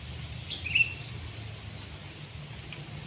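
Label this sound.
bird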